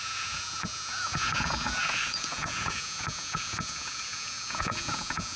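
Irregular close knocks, clicks and rustles of a catcher's gear and mitt as he settles into his crouch behind home plate, picked up by the camera he is wearing.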